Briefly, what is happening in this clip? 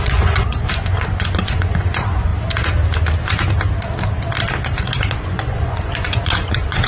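Wood fire crackling in a wood-burning stove's firebox: sawn wooden boards burning.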